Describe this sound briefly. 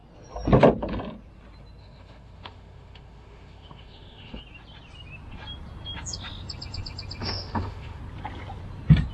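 Scattered hollow knocks and thumps of gear and a paddle against a canoe hull as a person loads it and climbs aboard at the shore.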